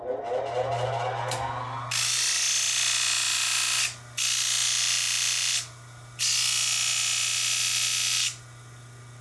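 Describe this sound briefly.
A large disc sander is switched on and its motor spins up to a steady hum. Wood is pressed against the spinning sanding disc in several grinding passes of different lengths.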